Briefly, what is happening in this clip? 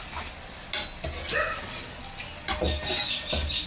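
Metal slotted spoon clinking against a steel frying pan and plate as fried samosas are lifted out of the oil, a few sharp clinks, with faint sizzling of the hot oil.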